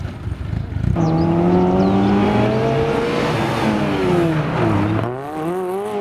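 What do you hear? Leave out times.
Fiat Seicento rally car's small four-cylinder engine worked hard through a tight stage: revs climb, drop at each shift or lift, and climb again several times, with tyre squeal through the turns.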